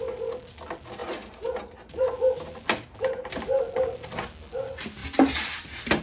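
Cables being handled and plugged into the back of a flat-screen TV: sharp clicks and knocks of plugs and cord, together with a repeated short whining tone.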